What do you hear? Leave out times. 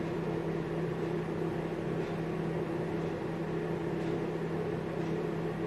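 Steady low hum of an electric motor, holding two constant low pitches without change.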